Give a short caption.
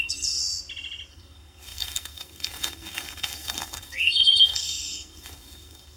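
Clear plastic packets of jig-tying tinsel crinkling and rustling as they are handled.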